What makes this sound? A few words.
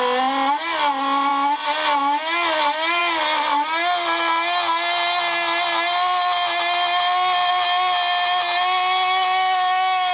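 model engine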